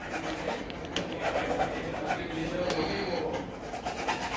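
Rubbing and scratchy handling noise with scattered small clicks, from network cables and plastic RJ45 connectors being turned over in the hand.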